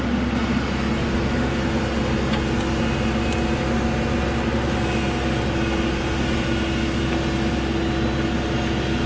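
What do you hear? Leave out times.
The 55 hp Kukje diesel engine of a TYM T574 tractor running steadily at a set speed while it powers the BY85 backhoe digging muck from a ditch.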